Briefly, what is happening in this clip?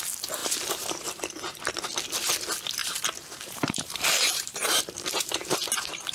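Close-miked eating: bites into and chewing of a sesame-seed-crusted, biscuit-topped bun with a soft yellow filling, with irregular crisp crunches all the way through.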